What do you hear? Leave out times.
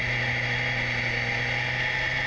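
BMW S1000XR's inline-four engine running under way, recorded from a bike-mounted camera.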